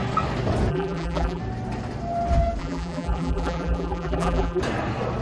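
Overhead sectional garage door closing, rolling down its tracks with a steady low hum and a few short squeaks from the rollers.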